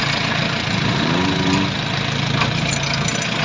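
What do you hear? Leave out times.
Off-road jeep engines running under load on a steep dirt climb, heard from inside the cab of the following vehicle.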